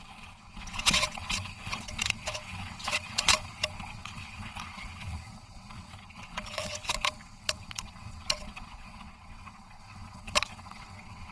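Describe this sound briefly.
A 29er mountain bike pushing through tall grass and weeds, heard from a camera mounted on the bike: a steady low rumble, with grass stalks swishing and clicking against the bike and camera.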